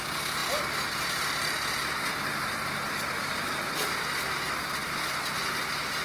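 Heavy vehicle engine running steadily at a low, even speed, with a few faint clicks over it.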